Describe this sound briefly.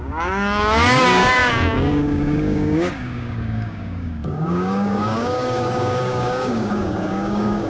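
Two-stroke snowmobile engines idling and being revved in short rising and falling blips.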